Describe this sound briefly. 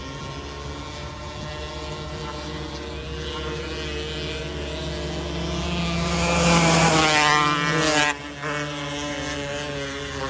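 270 micro sprint car engines running on a dirt oval. One car passes close.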